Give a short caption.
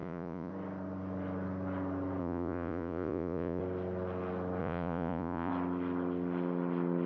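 Single-engine piston propeller plane passing low overhead.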